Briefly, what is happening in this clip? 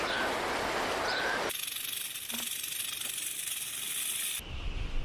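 Three animal clips in a row. First comes outdoor ambience with short bird chirps.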